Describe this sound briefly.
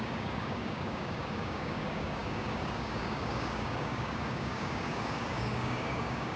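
Steady city street traffic noise, dominated by the running engines of double-decker buses, with a low engine hum under an even roar.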